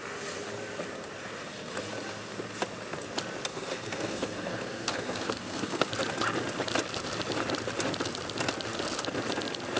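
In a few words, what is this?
crawling person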